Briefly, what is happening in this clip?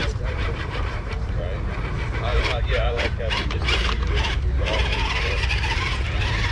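Electric motor and geared drivetrain of a small RC scale crawler truck whirring in short stop-start bursts as it is driven over rocks.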